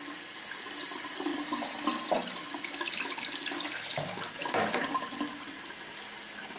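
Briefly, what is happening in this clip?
Water running from a tap into a sink.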